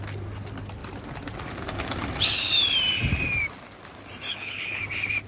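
Flock of domestic pigeons in flight, with light wing flaps. A loud high whistle falls in pitch about two seconds in, and a shorter whistle follows near the end.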